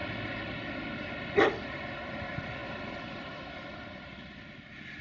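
A distant engine hum made of several steady tones, fading away. One short, sharp dog bark stands out loudest about one and a half seconds in.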